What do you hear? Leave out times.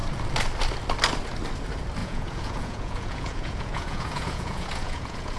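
Outdoor car-park ambience: a steady low rumble of traffic and moving air.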